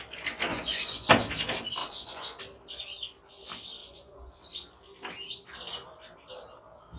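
Caged European goldfinches twittering: a scatter of short, high chirps. A sharp click about a second in is the loudest sound.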